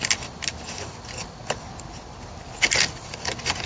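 Vinyl J channel pieces clicking and scraping as they are pushed and fitted together by hand, with a quick cluster of sharp clicks about three seconds in.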